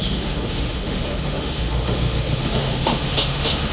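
Steady low rumble of street noise, with a couple of short light clicks about three and a half seconds in.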